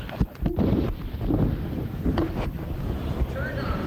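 Rumbling background noise with indistinct voices and a few short knocks.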